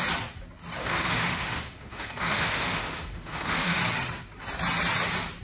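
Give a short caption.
Brother KH881 punchcard knitting machine, its carriage pushed back and forth across the needle bed knitting two-colour Fair Isle rows.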